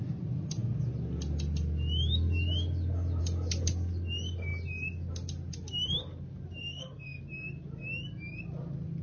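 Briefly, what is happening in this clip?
Brown-chested jungle flycatcher (SRDC) in heightened breeding condition, calling in a rapid run of short, sharp chirping notes, some rising and some falling, with sharp clicks among them.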